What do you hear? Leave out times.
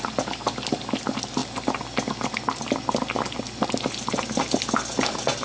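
Thick onion and bell pepper gravy simmering around cube steaks in a pan, bubbling with a steady stream of small pops.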